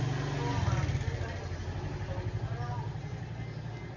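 Steady low engine rumble of a motor vehicle, deepening about a second in, with faint voices in the background.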